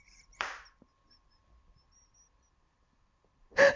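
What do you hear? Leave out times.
Stifled laughter.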